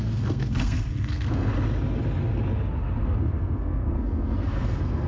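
Deep, rumbling soundtrack of a light-and-sound show played over large outdoor loudspeakers, with a brief sharper burst about a second in.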